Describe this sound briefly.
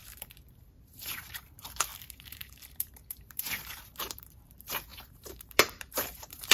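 Hands squishing and folding a clear jelly-cube slime, making a run of wet, sticky clicks and pops.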